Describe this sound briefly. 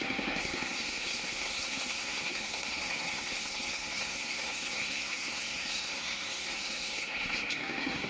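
Single-cylinder diesel engine running steadily and driving a large circular saw blade.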